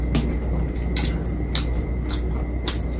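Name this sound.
eating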